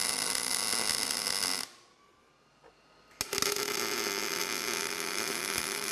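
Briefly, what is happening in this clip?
Gas-shielded MIG welding arc on steel tubing, laying tack welds.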